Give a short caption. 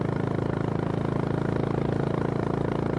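Honda H'ness CB350's 348 cc air-cooled single-cylinder engine running steadily at highway speed.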